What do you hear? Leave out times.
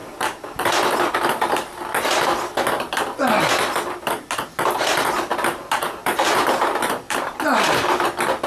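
Table tennis rally.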